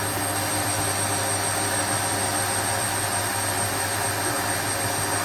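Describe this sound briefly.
Hotpoint WF250 front-loading washing machine spinning on its Acrylics program.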